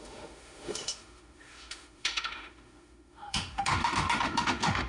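Loose metallic clanking and rattling, a quick run of sharp knocks starting about two-thirds of the way in, as a 2011 Nissan Murano's lower control arm is worked free of its frame mount by hand. Before that there are only a few scattered clicks.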